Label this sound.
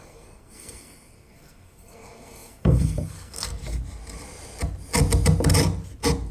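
hand tool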